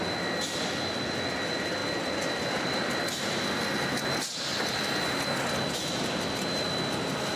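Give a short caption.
Machinery of a bugle-chip snack production line running: a loud, steady mechanical noise with a constant high-pitched whine, briefly dipping now and then.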